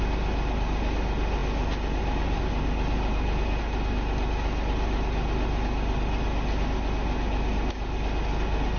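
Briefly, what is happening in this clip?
A concrete mixer truck's diesel engine running steadily close by, with shovels and rakes scraping and clinking in wet concrete.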